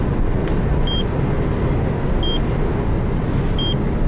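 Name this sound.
patient monitor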